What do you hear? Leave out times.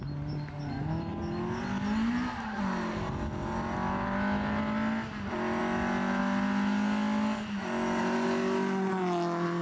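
Rally car engine at full throttle on a special stage, its pitch climbing and dropping back again and again as it shifts up and down through the gears while approaching and passing. A few sharp cracks come when it lifts off the throttle.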